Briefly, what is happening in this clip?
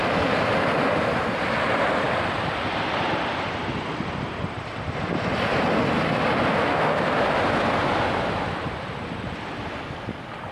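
Small waves breaking and washing up a sandy beach.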